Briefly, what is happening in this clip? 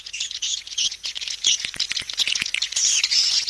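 Swiftlets twittering: a dense, unbroken stream of rapid, high-pitched chirps, the kind of swiftlet call recording played to lure swiftlets into a nesting house.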